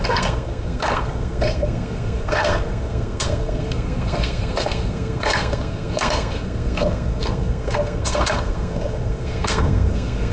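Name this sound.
steam engine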